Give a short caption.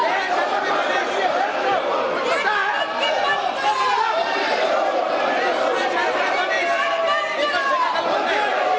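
Uproar in a large parliamentary chamber: many members shouting and talking over one another at once, a steady din of overlapping voices.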